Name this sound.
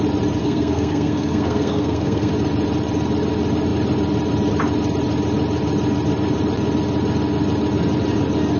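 tractor engine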